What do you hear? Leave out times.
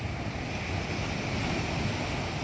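Sea surf breaking and washing up the shore in a continuous rush, with wind buffeting the microphone in a low rumble.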